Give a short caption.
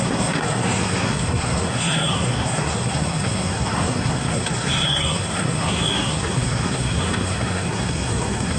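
Outdoor ambience.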